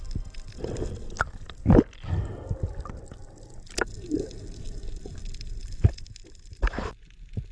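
Underwater sound through a diver's camera housing: a low water rumble with irregular clicks and knocks and short bubbly gurgles, as a speared fish is handled on the spear and line.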